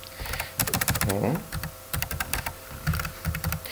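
Computer keyboard keystrokes: typing in two quick runs of clicks, about a second in and again near three seconds.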